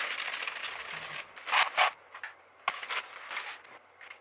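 Dry rolled oats poured from a plastic bag into a plastic tub, a steady rattling hiss for about the first second and a half, then several short rustles of the bag and a sharp click about three seconds in.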